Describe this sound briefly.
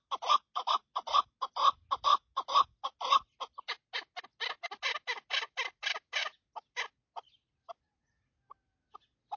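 Chukar partridge calling: long runs of rapid, evenly repeated clucking notes, in three bouts separated by short pauses.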